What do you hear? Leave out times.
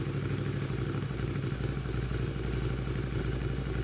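Ducati Scrambler 803's air-cooled L-twin engine idling steadily through an Arrow Pro-Race twin slip-on silencer made for a Honda CB1000.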